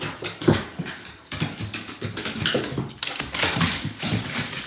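A dog's paws and claws knocking and tapping on wooden stairs as it goes down them: a quick, uneven run of knocks.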